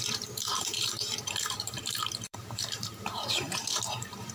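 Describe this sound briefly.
Close-up eating sounds of rice and brinjal curry eaten by hand: many short wet mouth clicks and smacks while chewing.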